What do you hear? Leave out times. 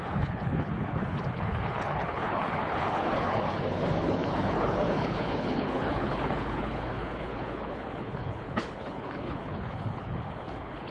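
Outdoor street noise: a steady low rumble mixed with wind on the microphone, loudest early and slowly fading.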